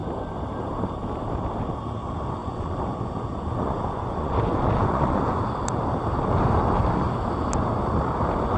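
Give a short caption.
Steady rush of wind and road noise from a moving motorbike, with the wind buffeting the microphone.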